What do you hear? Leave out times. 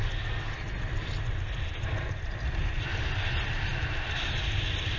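Wind rushing over a body-mounted camera's microphone during a parachute descent under an open canopy: a steady rushing hiss over an uneven low buffeting rumble.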